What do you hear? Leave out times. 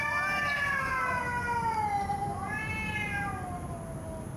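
Domestic cats yowling at each other in a territorial standoff: about five long, drawn-out, wavering caterwauls with short pauses between them.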